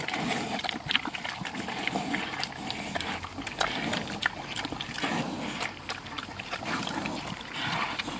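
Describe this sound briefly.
Two pigs eating wet food scraps and chicken broth from a feed pan: a steady run of irregular wet smacking, slurping and chewing.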